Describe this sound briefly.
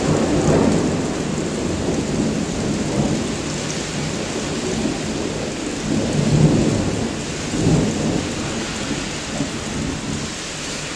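Thunder rolling over steady rain.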